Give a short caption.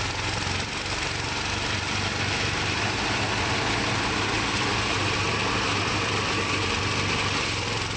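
Small single-cylinder petrol engine running steadily under load, driving a portable rice thresher as bundles of rice stalks are fed into its spinning drum.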